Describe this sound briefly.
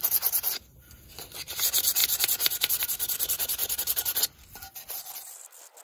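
Needle file scraping along the rim of a hand-hammered copper pot's spout in light, uneven strokes.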